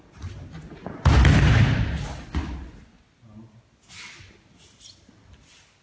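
A body landing on tatami mats in an aikido breakfall: a sudden loud thump about a second in, then rustling that fades over about a second and a smaller thud.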